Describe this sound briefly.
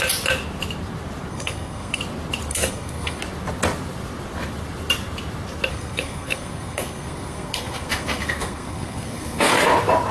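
Metal pump oil can clicking and clinking against the headstock oil cups of a Schaublin lathe as oil is pumped in, in quick ringing metallic ticks.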